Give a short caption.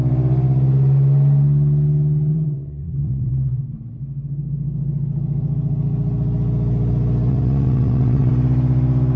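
Acura Integra's four-cylinder engine accelerating through the gears: the revs climb, fall away at each of about three upshifts.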